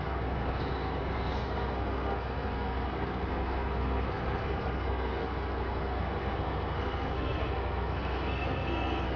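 Steady background noise: an even rumble and hiss with a faint constant hum running under it.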